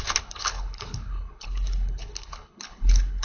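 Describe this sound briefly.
Foil trading-card pack wrappers crinkling and being torn open by hand, with cards clicking and shuffling between the fingers.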